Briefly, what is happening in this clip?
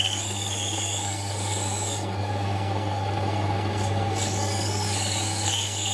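Metal lathe turning brass bar stock. The lathe motor gives a steady hum under a high, wavering squeal from the cutting tool on the brass.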